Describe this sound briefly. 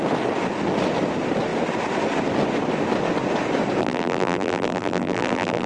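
ER2T electric multiple unit running along the track: a steady rumble with scattered faint clicks of wheels over rail joints.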